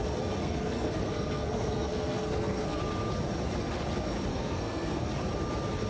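Loud, steady jet aircraft noise on an airport apron: a dense rumble with a thin steady whine over it. The lower note of the whine drops out about three seconds in.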